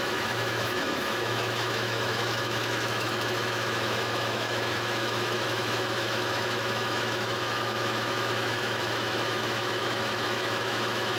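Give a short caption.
Large dual-extruder 3D printer running: a steady hum with several steady whining tones from its cooling fans and stepper motors as the print head moves over the glass bed.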